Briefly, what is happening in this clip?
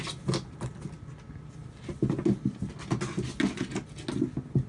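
Kittens scrambling on and in a cardboard box: an irregular patter of light thumps and scratches from their paws and claws on the cardboard.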